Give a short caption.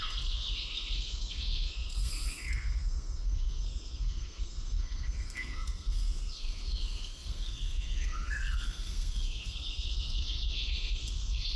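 Wild birds singing, with many short overlapping chirps and trills from several birds, over a steady low rumble.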